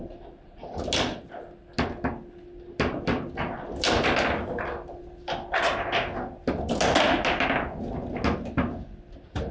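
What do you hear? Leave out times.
Table football game in play: irregular sharp clacks and knocks as the ball is struck by the plastic players and rattles off the rods and table walls, with a few much louder hits.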